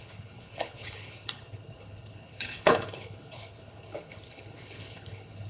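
Knife working through a raw chicken on a cutting board: a few light taps and a short scrape, the sharpest knock about two and a half seconds in.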